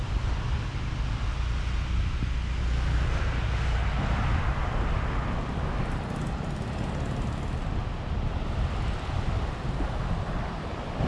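Wind buffeting the microphone over small waves breaking on a sandy beach, a steady rush with a heavy low rumble.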